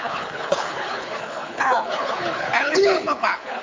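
Several men's voices talking over one another in short, overlapping exclamations, with no single clear speaker.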